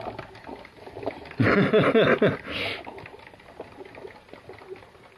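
Degus rustling and pattering about with small scratchy clicks. About a second in comes a loud voice-like call lasting about a second, followed by a short hiss.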